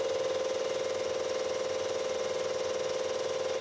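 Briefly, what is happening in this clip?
Diesel injector test bench running a high-pressure output test on a Bosch piezo injector.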